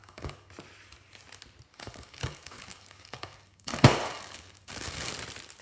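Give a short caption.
Thin metallic foil crinkling and crackling as it is handled and crumpled by hand, with a few sharper, louder crackles.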